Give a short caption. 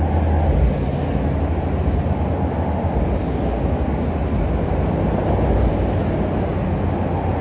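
A car engine running with road noise.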